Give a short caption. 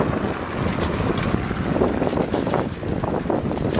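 Wind buffeting the microphone of a camera on a moving bicycle, a steady rushing noise throughout.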